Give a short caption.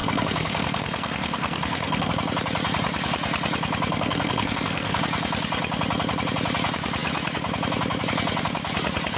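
Diesel-powered, belt-driven circular saw of a mobile sawmill running steadily.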